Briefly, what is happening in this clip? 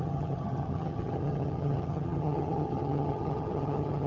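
Inside a 2011 New Flyer XD40 transit bus at highway speed: its Cummins ISL9 diesel engine drones steadily under road and tyre noise, with slowly drifting higher tones from the driveline.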